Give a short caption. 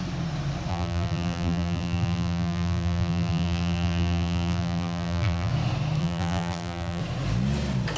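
Lifted Jeep Cherokee XJ's engine being blipped up and down in repeated short surges while crawling over rocks, with occasional knocks.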